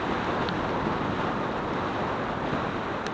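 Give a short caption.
Steady rushing wind and tyre noise from a bicycle coasting fast downhill on wet asphalt, with a few scattered light ticks.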